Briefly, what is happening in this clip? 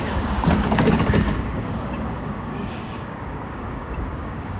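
Street traffic: cars driving past.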